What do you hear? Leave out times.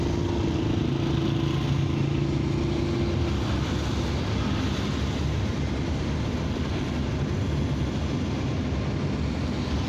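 Steady low rumble of a car driving on a rain-soaked road, heard from inside the cabin, with tyre hiss from the wet surface.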